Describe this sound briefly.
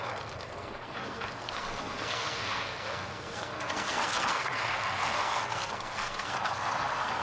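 Mono-ski and outrigger edges scraping and carving across hard, rutted snow through a series of giant slalom turns: a hissing scrape that swells and fades with the turns, with a few sharp chatters.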